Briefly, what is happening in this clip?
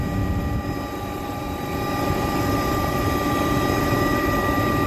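Helicopter engine and rotor noise inside the cabin in flight: a steady drone with several steady high whining tones over it.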